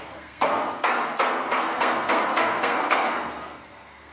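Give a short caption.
A run of about a dozen sharp metallic bangs on a stainless steel batch fryer, each ringing briefly.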